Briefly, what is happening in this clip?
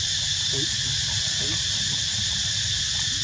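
Steady high-pitched drone of insects in the background, with a low hum underneath and a few faint short sounds here and there.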